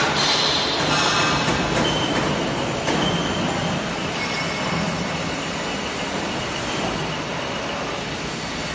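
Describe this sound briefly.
Large CNC horizontal lathe running as it turns a big disc-shaped workpiece: a steady mechanical hum with a thin high whine that comes and goes.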